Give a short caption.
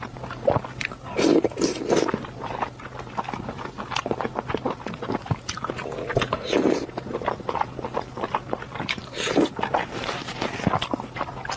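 Close-miked eating sounds: a person biting and chewing skewered food from a chili-oil cold pot, with irregular wet mouth clicks and smacks and a few louder mouthfuls. A faint steady low hum runs underneath.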